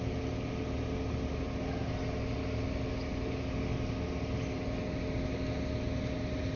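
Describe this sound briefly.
Steady mechanical hum of a running motor or engine, an even drone with several constant pitches that does not change.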